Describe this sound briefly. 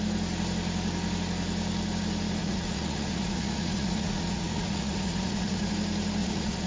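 Subaru Sambar TT2 kei truck engine idling steadily, heard close at the open engine bay, with a constant low hum while its air-conditioning system is being charged with a refrigerant oil additive.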